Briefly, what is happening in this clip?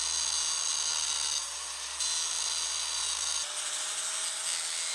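Power tool running continuously on the seized exhaust bolts, a steady hiss with a faint wavering tone.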